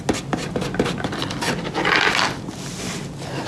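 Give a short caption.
Tissue paper and newspaper crinkling and rustling as they are pressed onto a glued cardboard box, with scattered small clicks.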